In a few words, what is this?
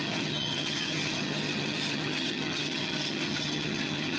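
freight train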